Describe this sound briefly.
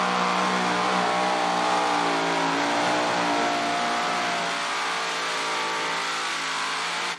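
Super modified pulling tractors, each powered by several supercharged engines, running hard while pulling the sled, their engine note wavering in pitch.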